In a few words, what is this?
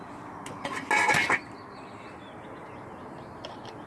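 kettle lid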